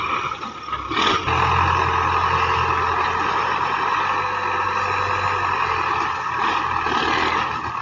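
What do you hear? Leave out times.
Belarus tractor's diesel engine running under load as its front loader digs into a heap and lifts.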